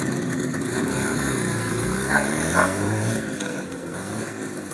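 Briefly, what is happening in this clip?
IZh two-stroke motorcycle engine revving up and down as the bike pulls away. It fades as the bike rides off.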